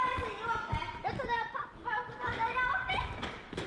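Children talking and calling out as they play, their high-pitched voices following one another without pause.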